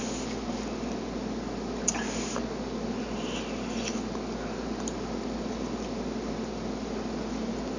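Steady low room hum, like building ventilation, with a few faint, brief clicks and rustles of someone eating with a fork and chewing.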